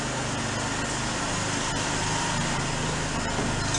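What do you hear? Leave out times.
Steady room noise.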